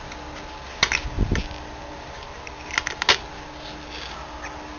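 Steady background hum with a few short, sharp clicks and one dull thump from hands and tools working around a small quad-bike engine's carburettor.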